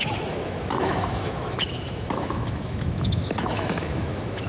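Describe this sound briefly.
Tennis rally on a hard court.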